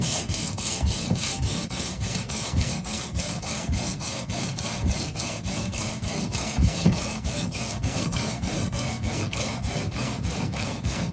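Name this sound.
knife sharpener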